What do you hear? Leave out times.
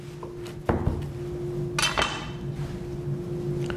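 Chef's knife and quesadilla quarters being handled on a wooden cutting board.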